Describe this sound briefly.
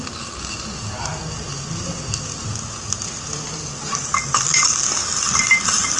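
Tomato and dal mixture sizzling in a small clay pot over a wood fire.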